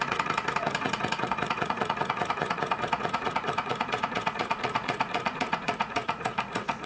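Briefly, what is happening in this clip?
Vintage Bing Orion tin-plate hot-air Stirling engine running with a fast, even mechanical beat. With its burner taken out it is cooling and running down: the beat slowly fades and slows.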